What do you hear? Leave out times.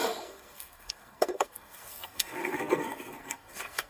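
Cordless blower running, its motor whining over a steady rush of air as it blows out the remaining engine oil.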